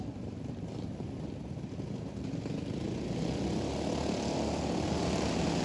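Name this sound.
mini bike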